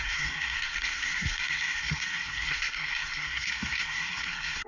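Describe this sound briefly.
Muffled underwater noise picked up through a camera housing on a spearfishing dive.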